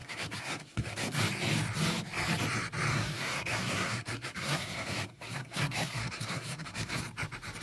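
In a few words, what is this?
pencil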